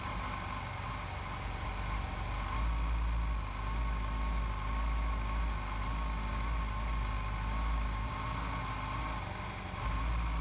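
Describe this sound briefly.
Middleweight sport motorcycle engines idling on a race starting grid.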